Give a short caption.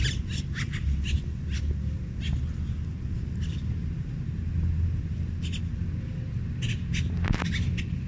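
Short, high chirps from small animals, scattered irregularly and sometimes in quick little runs, over a steady low rumble.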